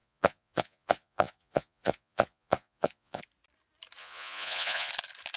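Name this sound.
mortar and pestle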